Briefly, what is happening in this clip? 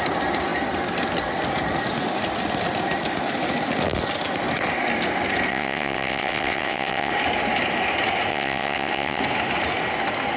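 Large-scale garden-railway model freight train rolling past on its track, a steady clatter of wheels on rail.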